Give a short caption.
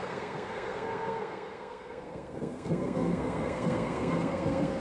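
Electric trains on a curved line. A red-and-white passenger train runs past with a steady rumble and a faint held whine.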